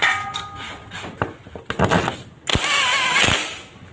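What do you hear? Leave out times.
Metal clutch cover of a Yamaha Vega ZR engine being handled and seated onto the engine case, with scattered clicks, knocks and a few sharp taps.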